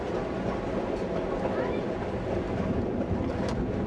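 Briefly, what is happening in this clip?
Narrow-gauge passenger train rolling along the track, heard from an open coach window: a steady noise of the wheels on the rails with clicking of the rail joints.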